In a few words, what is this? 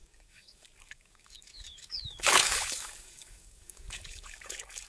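fish splash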